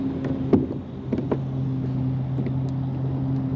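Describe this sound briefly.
A steady low motor hum, with several sharp clicks and knocks over it.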